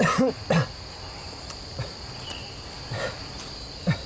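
Steady high-pitched insect chirring, with two short, loud sounds of sliding pitch about half a second and half a second in, and a couple of softer ones near the end.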